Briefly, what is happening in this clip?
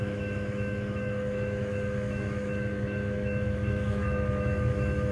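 Railroad crossing signal ringing steadily over a low rumble, heard from inside a car waiting at the crossing.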